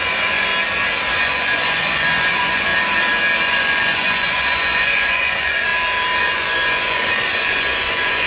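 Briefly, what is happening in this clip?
A power tool running steadily throughout, a dense whirring noise with a constant high whine over it.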